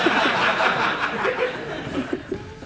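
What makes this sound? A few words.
laughter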